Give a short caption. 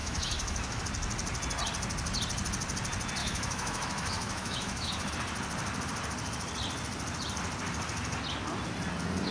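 Freight train rolling past: its wheels click over rail joints in a steady clickety-clack over a low rumble.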